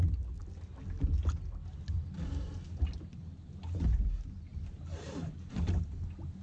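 Small waves lapping and slapping against the hull of a small anchored fishing boat, in irregular splashy knocks about once a second over a low rumble.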